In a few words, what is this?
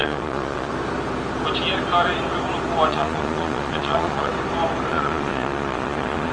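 fire engine siren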